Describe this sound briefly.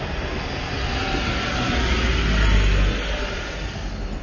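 Road traffic passing a crosswalk: vehicles rumble by in waves.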